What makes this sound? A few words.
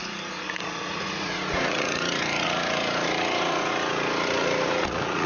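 pressure washer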